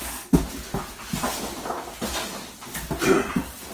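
Rummaging by hand through a box of packed items: rustling of packaging with a sharp knock about half a second in and several lighter knocks after.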